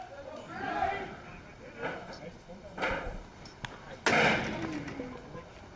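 A pitched baseball striking the batter's hand at the plate: one sharp crack about four seconds in, with a short echo after it. Faint voices can be heard in the background.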